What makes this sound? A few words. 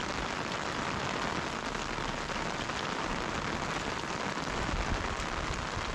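rain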